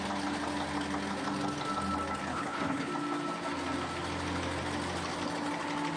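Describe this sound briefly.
Old tractor engines running as vintage tractors drive slowly past one after another.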